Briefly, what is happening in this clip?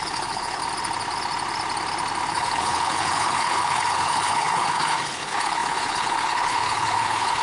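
Fire engine's diesel running and getting louder as the rig pulls out of the station bay, over steady high-pitched tones.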